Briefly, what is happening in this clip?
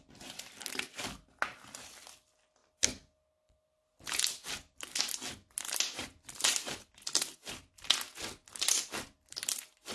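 Hands squeezing and pressing crunchy slime mixed with foam beads, giving irregular bursts of sharp crackles, pops and squelches with short pauses between handfuls.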